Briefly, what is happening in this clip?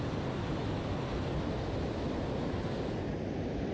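Steady loud rushing of a swollen, flood-high river, its muddy water churning in rapids.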